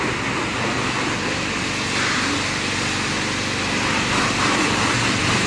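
Steady rushing hiss of a pressure-washer water spray on a car in a wash bay.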